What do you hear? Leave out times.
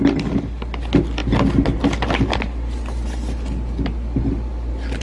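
Korean rice cake sticks (tteok) tipped into a glass bowl.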